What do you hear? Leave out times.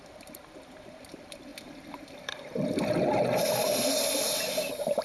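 A scuba diver's regulator heard underwater.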